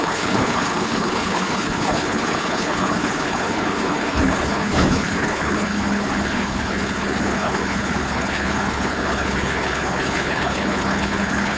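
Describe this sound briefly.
Garbage compactor truck's diesel engine running at idle.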